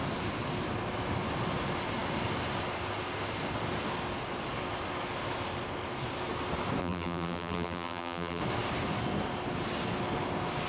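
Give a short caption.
Diesel engines of heavy earthmoving and road-building machinery running under work.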